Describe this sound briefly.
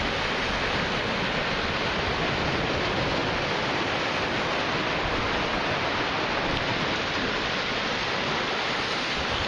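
Small ocean waves breaking and washing up a sandy beach, a steady rushing hiss that holds at an even level throughout.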